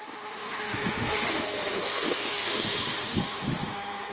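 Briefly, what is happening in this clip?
Traxxas Blast electric RC boat speeding across a pond.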